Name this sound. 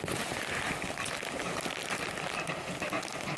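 steam whistle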